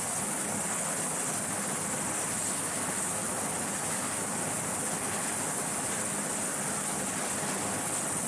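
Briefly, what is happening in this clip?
Sikorsky S-61 helicopter running on the deck with its rotors turning: its twin turboshaft engines and rotors make a loud, steady, high-pitched rush that never lets up.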